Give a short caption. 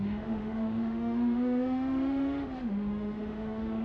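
Honda Civic Type R EP3's four-cylinder engine under hard acceleration, heard from inside the cabin.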